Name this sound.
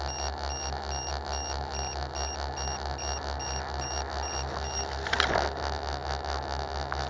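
quadcopter motors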